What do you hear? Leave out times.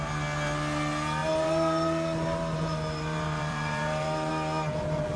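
Rotary engine of a drift car heard from inside the cockpit, revving up and dropping again and again, with sharp breaks between the climbs.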